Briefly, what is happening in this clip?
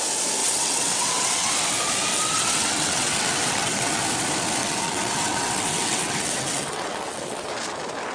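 Boeing 757 jet engines running loud behind the airliner as it lines up and begins its takeoff roll.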